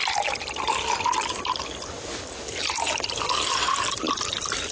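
Water poured from a jug into a cup, trickling twice with a short pause between.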